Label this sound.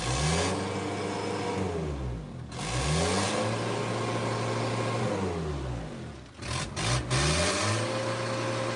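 diesel engine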